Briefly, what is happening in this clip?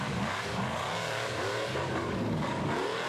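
Rock bouncer buggy engine revving hard.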